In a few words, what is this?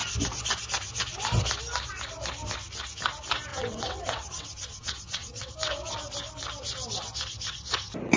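angle grinder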